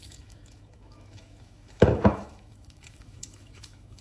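Water poured from a small bowl into gram-flour batter, with one short loud splash about two seconds in, amid faint wet sounds of the batter being worked.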